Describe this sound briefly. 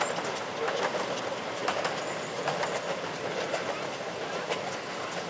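A 15-inch gauge miniature steam train, hauled by a half-size replica of the K-1 Garratt locomotive, running past on its track: an irregular stream of wheel clicks over the rail joints.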